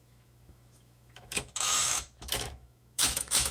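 1969 Smith Corona Classic 12 manual typewriter: after a quiet start, a click, then the carriage is returned with a rattling slide lasting about half a second, then another click. Near the end the typebars start striking the platen in quick succession.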